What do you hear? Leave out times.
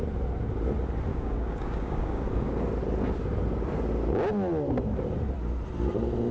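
Kawasaki Ninja ZX-10R inline-four motorcycle engine accelerating hard.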